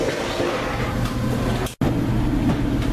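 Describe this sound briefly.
Steady hum and rumble of kitchen machinery, with indistinct voices underneath.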